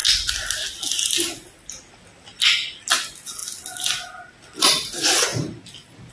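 Close-up eating of fried fish: a string of short, sharp crunches as the fish is bitten and torn from the bone, with chewing in between.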